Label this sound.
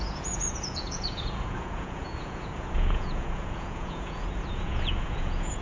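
songbird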